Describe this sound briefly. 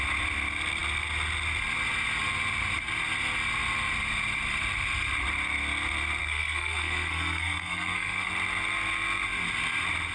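A vehicle's engine running while under way, its pitch rising and falling as the revs change, over a steady loud rush of wind and road noise.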